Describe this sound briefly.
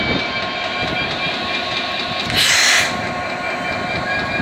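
Class 66 diesel-electric locomotive's two-stroke V12 engine running as the train moves slowly past, with rail and wheel noise and a steady ringing tone.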